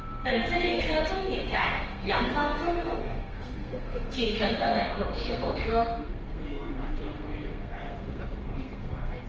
Waiting on the platform, Messages broadcast station, Train arrived, Binaural recording, Zoom H6+ Soundman OKM II
Shanghai, China, November 2013